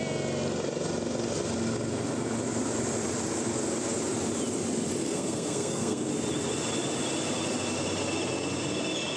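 Several helicopters flying low overhead in formation: a loud, steady mix of rotor and turbine engine noise. A high engine whine joins about two-thirds of the way through.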